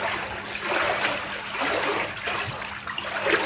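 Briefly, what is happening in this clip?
Several people wading through knee-deep floodwater.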